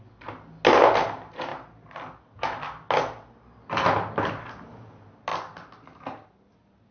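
Pebbles and stones knocking and clattering against each other and the table as they are handled, in a run of separate knocks and short rattles. The loudest come about half a second in and near the middle.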